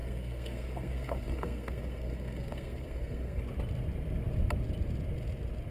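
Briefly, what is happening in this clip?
Engine of a handlebar-steered off-road vehicle running steadily as it drives over a rutted dirt track, with a few sharp clicks and knocks from the ride.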